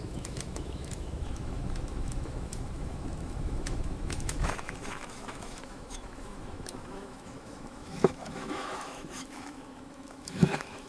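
A cleaver cutting raw pork tenderloin on a wooden cutting board: quiet strokes through the meat, then two knocks of the blade on the board in the second half, the second louder.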